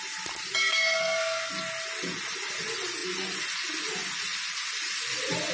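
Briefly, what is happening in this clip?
Masala-coated anchovies frying in hot oil in a nonstick pan: a steady sizzle.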